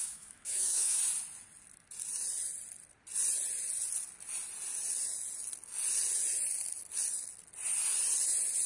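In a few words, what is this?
footsteps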